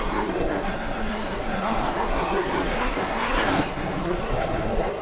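Racing car engines running hard on the circuit: steady engine notes that step to new pitches a few times as the cars shift and pass, with one note rising about two thirds of the way through.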